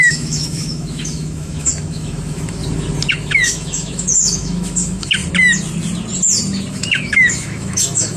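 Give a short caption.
Rufous-tailed tailorbird (prenjak coki) calling over and over.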